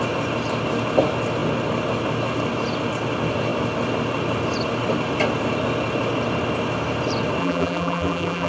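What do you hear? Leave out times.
International garbage truck with a Heil body running steadily at a standstill, a faint steady high whine under the engine, with a few short knocks and bangs now and then.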